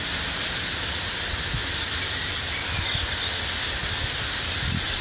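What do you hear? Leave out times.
Steady outdoor evening ambience: an even high hiss with a few faint bird calls and occasional low thumps.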